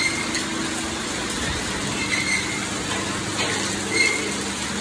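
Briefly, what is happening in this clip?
Rotisserie oven's electric motor and chain-driven spit turning with a steady hum.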